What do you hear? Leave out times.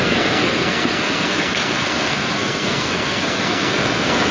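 Ocean surf breaking and churning against a rocky shore, a steady rush of water.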